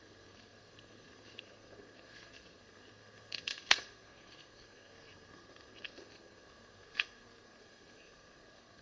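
Dead Douglas fir twigs snapped by hand: a few sharp cracks, the loudest cluster about three and a half seconds in and single snaps later.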